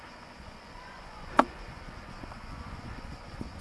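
Two sharp knocks, one at the very start and one a little under one and a half seconds in, over a low rumble that builds through the second half.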